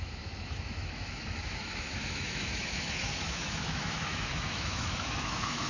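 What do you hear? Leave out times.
Steady motor-vehicle traffic noise that swells slowly.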